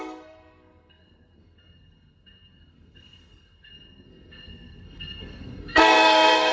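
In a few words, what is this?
train horn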